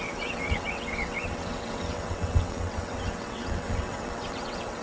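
Steady low drone of a Boeing 757-200 airliner on final approach with its landing gear down. A bird chirps a quick warbling phrase in the first second and a half, with a few more faint chirps later.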